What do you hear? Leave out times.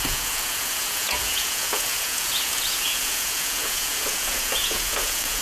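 Broccoli, cauliflower rice and onions sizzling in buttery spread on a propane flat-top griddle: a steady frying hiss with occasional sharp ticks.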